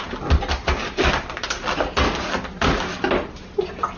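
Irregular knocks and thumps on a wooden kitchen table, about six in four seconds, from a knife cutting bread into cubes on a plastic cutting board and a child patting a bag of brown sugar.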